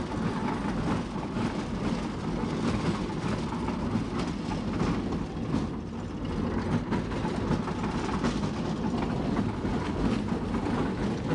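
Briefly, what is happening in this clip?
Half-track running, a steady low rumble from its engine and running gear, with many small rattles and knocks from the tracks and hull.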